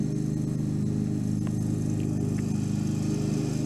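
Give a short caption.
Husqvarna ride-on lawn mower's engine running steadily at mowing speed with the deck blades cutting grass.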